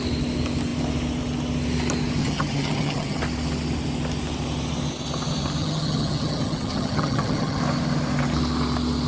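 Honda Odyssey minivan's V6 engine running at low speed, a steady even hum.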